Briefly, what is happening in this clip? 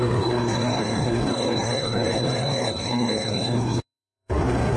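Class 37 diesel-electric locomotive 37703, with its English Electric V12 engine, running slowly past with its train, with thin high wheel or brake squeals in the first part.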